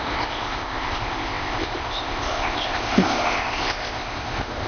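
FDNY fire engine driving past close by, its diesel engine and tyres a steady rumbling noise with a few brief swells as it goes by.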